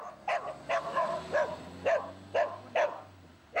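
A dog barking and yipping repeatedly in short, high calls, about two a second, excited by a car driving past.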